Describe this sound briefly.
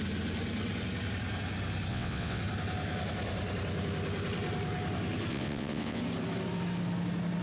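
A train passing close by at slow speed.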